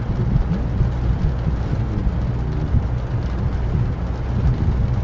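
Heavy rain and wind ambience: a steady hiss over a deep, even rumble.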